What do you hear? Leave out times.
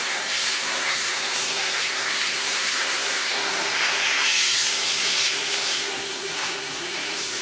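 Hyla water-separator vacuum cleaner running steadily as its nozzle is passed over piano keys, a steady hum under the rush of air.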